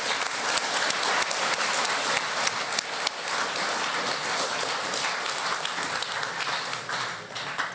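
Audience applauding: a dense, steady round of clapping that thins out and dies away near the end.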